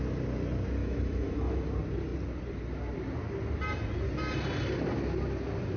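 Steady low rumble of road traffic, with a vehicle horn tooting twice, briefly, about three and a half and four seconds in.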